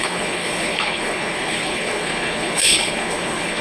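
A few light metallic clicks of a thin hand tool working at the parts in a piston pump's body, the sharpest a little before three seconds in, over a steady low hiss.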